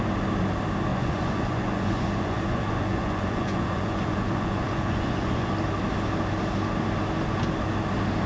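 Steady low hum and hiss of room noise with a couple of faint clicks.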